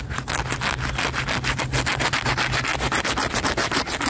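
Leather work glove rubbing against a thorny wild rose stem close to the microphone, a quick run of scratchy rubbing strokes, several a second.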